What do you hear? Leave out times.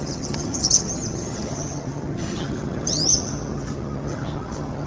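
Male olive-backed sunbird singing.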